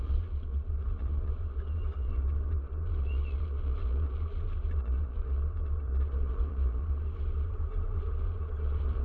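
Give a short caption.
Steady wind rumble and road vibration picked up by a handlebar-mounted camera on a moving bicycle.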